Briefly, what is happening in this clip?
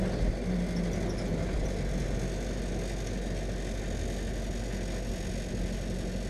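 1946 Willys CJ-2A's four-cylinder Go Devil flathead engine running as the Jeep is driven.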